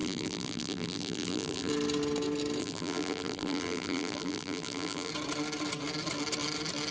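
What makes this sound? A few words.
snowmobile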